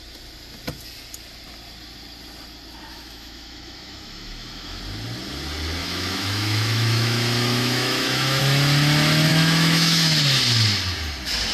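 2016 Hyundai Sonata's 2.4-litre four-cylinder petrol engine, heard from inside the cabin, idling and then revved in park: one sharp click about half a second in, engine speed climbs from about three and a half seconds in, holds high with a brief dip, and falls back to idle near the end.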